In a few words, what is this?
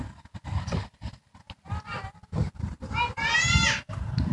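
child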